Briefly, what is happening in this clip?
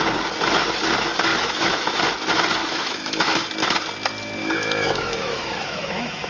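Goodnature M-1 cold-press juicer's grinder chopping carrots: a loud, crunching grind full of sharp cracks and crackles over the running motor.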